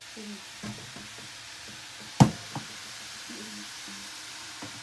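Murukku dough frying in hot oil in a kadai: a steady sizzling hiss from the oil bubbling hard around the freshly dropped dough, which is still cooking off its moisture. A sharp knock about two and a half seconds in, and a few lighter taps.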